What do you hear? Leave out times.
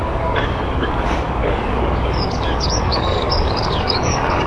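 Outdoor ambience between gun shots: indistinct murmur of onlookers' voices with birds chirping.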